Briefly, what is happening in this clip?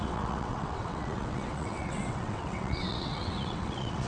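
Several songbirds singing and calling, with quick trilled phrases and short whistled notes, over a steady low rumble of background noise.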